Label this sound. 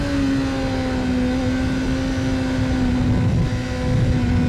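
motorcycle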